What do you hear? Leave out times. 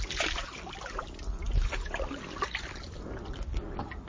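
A person splashing and dabbling in swimming pool water: irregular splashes and trickling water, rising and falling unevenly, with louder splashes now and then.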